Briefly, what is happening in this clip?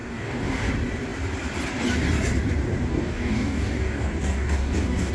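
Loaded coal cars of a freight train rolling past close by.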